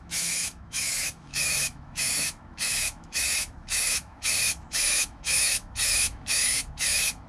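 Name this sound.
spray can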